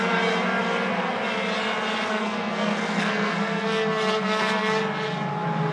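Four-cylinder short-track race cars running at speed around the oval, their engines droning steadily as they lap.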